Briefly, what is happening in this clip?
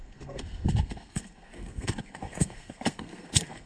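Crampon-shod boots kicking and crunching into hard snow during a steep climb, a run of irregular sharp crunches and clicks. Wind rumbles on the microphone underneath.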